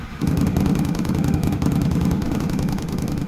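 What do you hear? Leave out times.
Indian Scout Bobber V-twin idling, first briefly through its stock mufflers.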